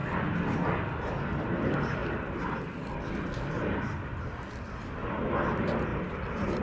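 Jet aircraft taking off overhead: a steady, rushing rumble of jet engines that swells and eases slightly as it passes.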